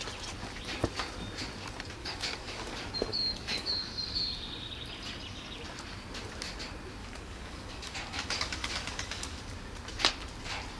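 Kittens chewing and lapping wet food from plastic trays: irregular small clicks and smacks. A bird chirps in the background a few seconds in.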